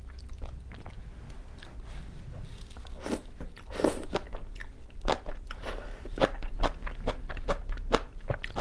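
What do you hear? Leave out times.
Close-miked chewing of spicy braised seafood with crisp bean sprouts: an irregular run of sharp crunches and wet mouth sounds.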